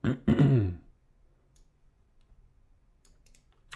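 A man clearing his throat, a short sound and then a longer, louder one falling in pitch, then a few faint scattered clicks.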